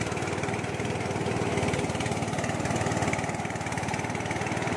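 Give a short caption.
Small engine running steadily and loudly, without letting up.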